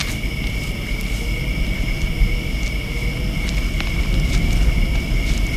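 Crickets chirring steadily over a low background rumble, with a few light footsteps crunching on straw now and then.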